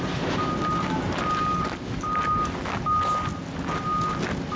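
Forklift reversing alarm beeping, one steady pitched tone repeating a little more than once a second over the low running of an engine; the beeps stop near the end.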